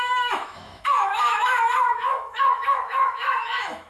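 A dog howling in long, crying calls: one ends about half a second in, then a second starts about a second in and is held, wavering slightly, until near the end.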